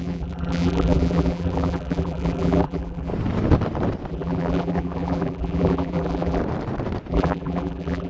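Wind buffeting a moving microphone over a steady low rumble of road traffic, with a red double-decker bus driving just ahead.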